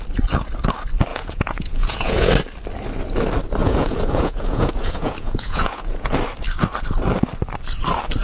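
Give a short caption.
Close-miked crunching and chewing of ice chunks coated in passion fruit pulp, a dense, irregular run of crisp cracks and crackles.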